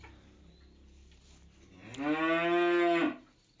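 A calf mooing once, a single drawn-out call of just over a second beginning about two seconds in, rising at the onset and dropping off at the end.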